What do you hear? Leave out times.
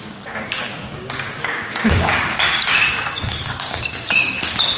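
Table tennis rally: a plastic table tennis ball clicking sharply off bats and table, hit after hit at an uneven pace, with more ball hits from other tables and voices in the background.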